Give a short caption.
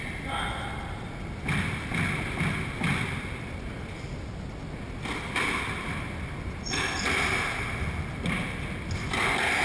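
Squash rally.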